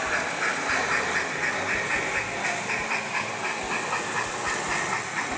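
Sound-equipped On30 model steam locomotive chuffing in an even, rapid rhythm over a steady hiss.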